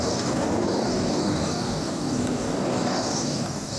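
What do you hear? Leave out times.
Steady rumbling outdoor background noise.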